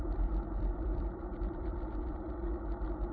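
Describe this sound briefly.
Hiboy S2 Pro electric scooter riding at speed: wind buffeting the microphone with a low, fluttering rumble, over tyre and road noise and a steady hum.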